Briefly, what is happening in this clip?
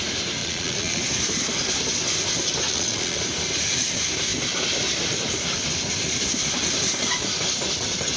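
Freight train's open-top wagons rolling past at close range: a loud, steady noise of steel wheels running on the rails, with no break or change.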